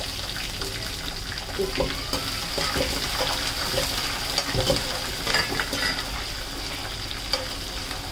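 Freshly added chopped onions sizzling in hot oil in a kadhai, a steady frying hiss. A metal slotted spatula stirs them, with scattered clicks and scrapes against the pan.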